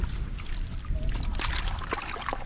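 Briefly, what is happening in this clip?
Wind buffeting the microphone in a gusting low rumble, with scattered splashes and sloshes of shallow muddy water.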